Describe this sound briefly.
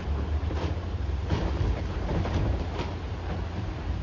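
Crushed stone sliding out of a SHACMAN dump truck's raised bed and clattering down onto a rock pile, a dense run of small stone impacts, over the steady low running of the truck's engine.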